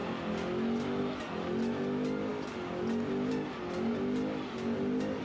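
Ford Mustang doing a burnout: the engine is held at high revs, its pitch rising and falling in quick repeating surges two to three times a second, while the rear tires spin and smoke on the ground.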